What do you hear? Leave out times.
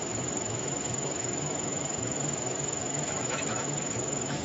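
Crickets chirring in one steady, high-pitched tone.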